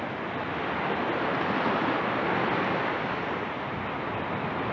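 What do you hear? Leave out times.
Atlantic Ocean surf washing onto a sandy beach.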